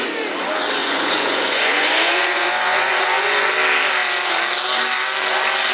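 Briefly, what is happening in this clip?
A 427 V8 in a full-size K5 Blazer run at full throttle down a dirt drag strip.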